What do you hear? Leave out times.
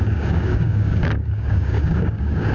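Offshore racing powerboat running flat out, heard from the open cockpit: a loud, steady, deep engine drone mixed with wind and water noise.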